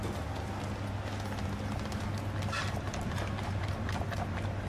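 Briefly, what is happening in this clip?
Busy kitchen sounds: clinks and knocks of pots, pans and utensils over a steady low hum.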